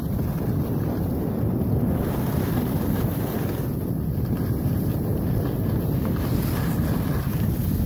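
Wind buffeting a phone's microphone as the person filming skis downhill: a steady low rumbling noise.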